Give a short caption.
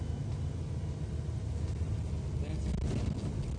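Inside a Mercedes-Benz O530 Citaro city bus on the move: the engine and drivetrain drone over road rumble.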